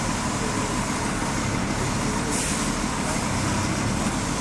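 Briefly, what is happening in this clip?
Heavy truck's diesel engine running steadily.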